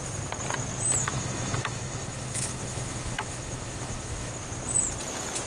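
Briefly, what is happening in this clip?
A steady, high-pitched insect drone.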